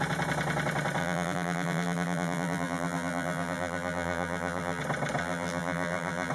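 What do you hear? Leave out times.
Wilesco D16 toy steam engine running on its remaining steam with the burner turned off: a fast, even mechanical chuffing that slowly fades as the boiler pressure drops.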